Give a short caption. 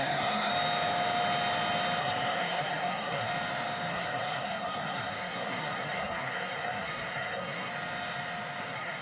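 Case IH Quadtrac 620 tractor's diesel engine running steadily under heavy load, pulling a strip-till bar through the soil, with a steady high whine over the engine noise.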